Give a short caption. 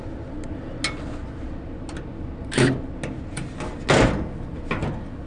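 Milwaukee cordless driver run in five short bursts, spinning screws out of a sheet-metal access panel, with small metal clicks and rattles in between.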